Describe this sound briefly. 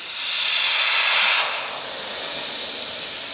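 Hypertherm Powermax 45 plasma torch on a CNC table cutting steel plate.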